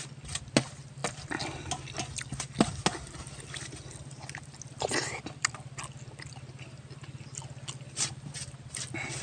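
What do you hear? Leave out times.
Close-up chewing and wet mouth sounds of a man eating rice and spicy pork curry by hand, with irregular short clicks and a few louder ones scattered throughout.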